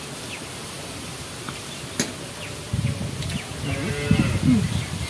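A cow mooing once, a long call that starts about three seconds in and rises and falls in pitch over about two and a half seconds. A single sharp click comes a little before it.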